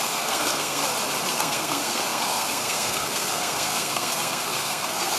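Backyard sprinkler spraying water, a steady even hiss with no breaks.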